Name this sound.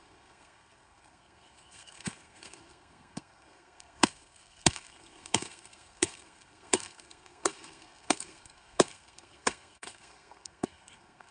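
knife splitting wood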